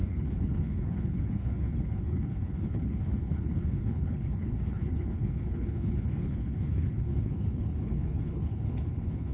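Steady low rumble inside a Boeing 777's cabin on final approach, engine and airflow noise heard at a window seat beside the wing with the flaps extended.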